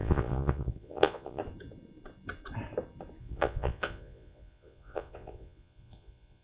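Scattered sharp clicks and knocks, with some rustling, as hands handle a mobility scooter's throttle unit and wiring at the tiller.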